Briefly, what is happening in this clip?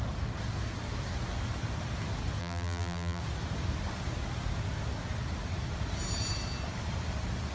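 Lake water rushing and churning along the hull of a paddle steamer underway, over a steady low rumble from the moving ship.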